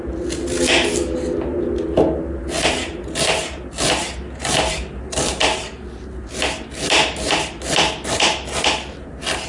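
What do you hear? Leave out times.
Kitchen knife chopping a peeled onion on a wooden cutting board.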